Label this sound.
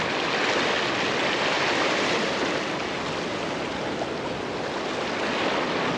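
ocean waves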